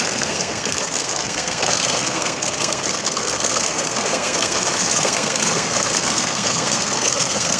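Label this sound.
rain on car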